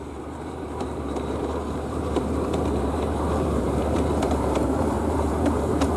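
Model Bachmann G scale Peter Witt streetcar running on the garden railway track: a steady rumble and hum with irregular light clicks, growing louder as it approaches.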